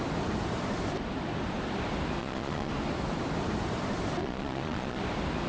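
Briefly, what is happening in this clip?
Mountain stream rushing over boulders and rapids: a steady, even rush of water, its hiss shifting a little a few times.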